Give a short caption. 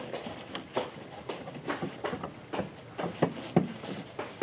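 Gloved hand fitting a headlight bulb's wiring plug back on in a car's engine bay: scattered small plastic clicks and knocks with rubbing of the glove against the parts.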